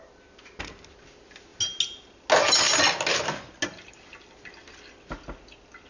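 Utensils clinking and knocking, one with a short glassy ring, then about a second of running water in the middle, the loudest sound, followed by a few softer knocks.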